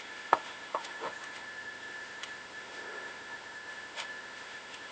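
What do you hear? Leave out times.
Light, irregular clicks and taps of small printer parts and cable ends being handled during assembly, a few of them in quick clusters, over a faint steady high whine that breaks off now and then.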